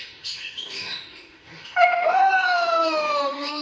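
A dog gives one long howl starting about halfway through, its pitch rising sharply at the start and then sliding slowly down.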